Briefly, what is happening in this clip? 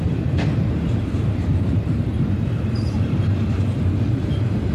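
Double-stack intermodal container train rolling past: a steady low rumble of wheels on rail.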